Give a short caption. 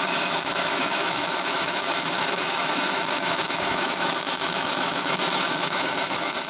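Harbor Freight Titanium 170 wire-feed welder laying one long continuous bead.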